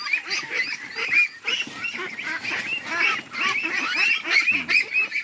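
A crowded flock of ducks calling in a dense, overlapping chorus of short calls as they are caught by hand in their pen.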